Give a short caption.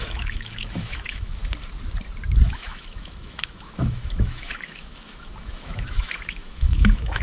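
Canoe paddle strokes in lake water, the blade dipping and pulling with small splashes and drips.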